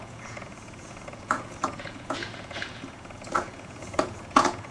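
A toddler's small black shoes tapping on painted porch steps as she steps about holding the railing: about eight irregular footstep taps, the loudest near the end.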